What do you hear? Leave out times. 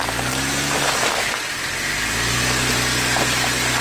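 Jeep JK Wrangler Unlimited engine revving up and falling back again and again as it crawls up a rocky ledge with its differential lockers engaged, the tyres crunching over rock.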